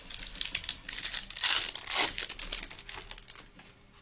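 Foil wrapper of a Panini Select basketball card pack being torn open and crinkled as the cards are pulled out. Dense, sharp crackling, loudest about two seconds in.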